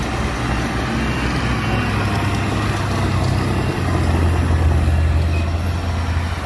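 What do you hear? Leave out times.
Diesel engines of a dump truck and a Komatsu D20A crawler bulldozer running, a steady low drone that swells and eases as the machines work.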